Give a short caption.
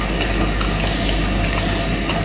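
Close-up eating sounds: biting and chewing at a boiled beef shank bone with marrow, with faint, scattered mouth clicks and smacks.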